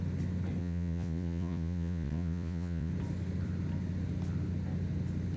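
Loud, steady low mechanical hum with no change in level, and a few faint knocks of a basketball bouncing on the court.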